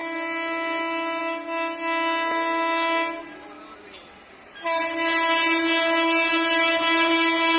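Horn of an Indian Railways WAP-4 electric locomotive sounded in two long steady blasts on a single pitch. The first breaks off about three seconds in. The second, louder, starts about four and a half seconds in and is still being held at the end as the locomotive draws near.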